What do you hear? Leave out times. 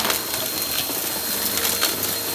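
Upright bagless vacuum cleaner running over carpet with its brushroll on: a steady motor whine under bunches of crackling clicks and rattles as crunchy debris is sucked up into the canister.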